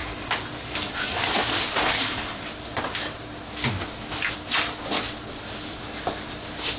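Cloth hospital gown rustling as it is swung over the shoulders and wrapped around the body: a run of irregular short swishes and rustles.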